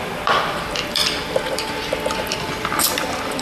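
Hands breaking apart sauce-coated king crab legs and peeling boiled shrimp: a few sharp shell cracks over wet, squishy handling.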